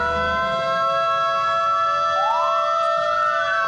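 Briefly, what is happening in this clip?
A fire station's alarm siren winds up and holds one steady wail, sounded for a structure-fire call.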